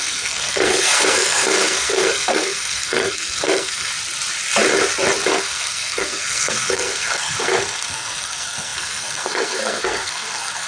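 Chicken pieces in coriander-leaf paste sizzling in oil in a nonstick kadai, while a wooden spatula scrapes and stirs them in quick, irregular strokes.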